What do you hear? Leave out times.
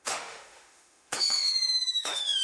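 Dynasty 'Singing Peacocks' firework going off.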